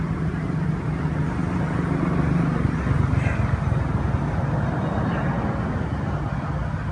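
Low, steady background rumble with an engine-like hum, swelling a little about two and a half seconds in and easing off again.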